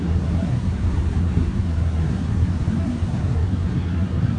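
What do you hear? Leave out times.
Terex RH170 front shovel excavator working, heard from inside its operator's cab: a steady low machine drone while the shovel dumps earth into a haul truck, swings back and digs into the face.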